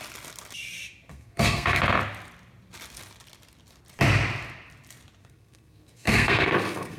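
A jawbreaker sealed in a plastic bag slammed three times against a wooden cutting board to smash it open. Each blow is a sharp crack that dies away over about a second, and the bag rustles softly before the first.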